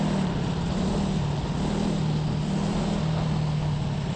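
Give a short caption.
SA250 racing kart's engine heard from the driver's seat, revving up and dropping back over and over as it accelerates and lifts off through the laps.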